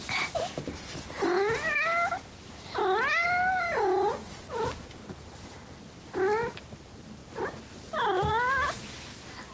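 Norwegian Forest Cat meowing about six times, short calls that rise and fall in pitch, with one longer drawn-out meow about three seconds in.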